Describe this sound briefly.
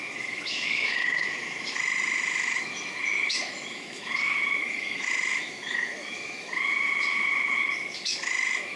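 Spring frog chorus.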